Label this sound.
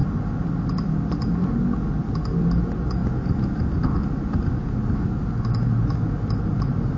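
computer keyboard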